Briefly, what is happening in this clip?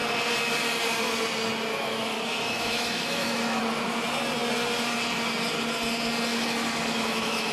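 Several racing go-kart engines running hard as the karts lap the track, making a steady, layered engine drone without a break.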